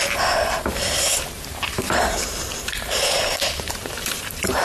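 A lettuce leaf is rubbed and wiped across a plate to mop up sauce, making soft repeated rubbing strokes with a few small sharp clicks.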